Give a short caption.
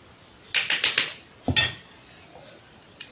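Metal wire whisk beating flour into cake batter in a plastic bowl, its wires clicking against the bowl in quick rhythmic runs.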